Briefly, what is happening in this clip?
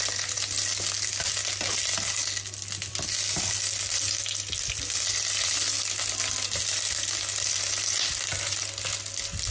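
Scallion segments sizzling in hot oil in a nonstick frying pan, stirred and pushed around with a plastic spatula, with a few light knocks of the spatula on the pan.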